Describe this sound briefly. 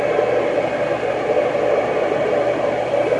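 Steady, even hiss of the ICOM IC-746PRO's FM receiver on the ISS 2 m downlink (145.800 MHz), with the signal gone: the space station has dropped below the horizon and only receiver noise is left.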